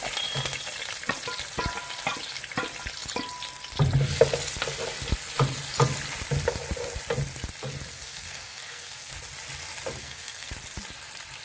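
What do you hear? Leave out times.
Sliced onions sizzling as they fry in hot oil in a metal pot, with a wooden spatula knocking and scraping against the pot as they are stirred.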